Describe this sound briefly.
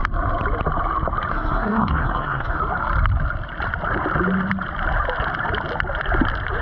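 Underwater sound picked up by a camera beneath the sea.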